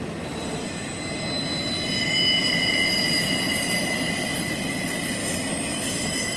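Freight train wheels squealing as welded-rail rack cars roll through a curve: several steady high-pitched tones that grow stronger about one and a half seconds in, over the low rumble of the cars on the rails.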